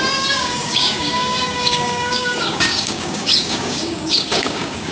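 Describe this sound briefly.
Young puppies whining and squeaking in short high calls scattered throughout.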